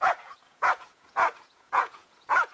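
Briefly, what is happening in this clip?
Protection-trained working dog barking steadily in the guarding bark of a Schutzhund protection exercise.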